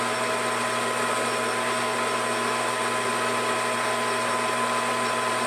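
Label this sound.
metal lathe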